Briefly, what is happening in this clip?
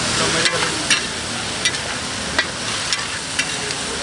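Chowmein noodles stir-frying in a large kadhai: a steady sizzle.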